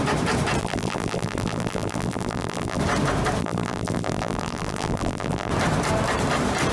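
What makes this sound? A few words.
pen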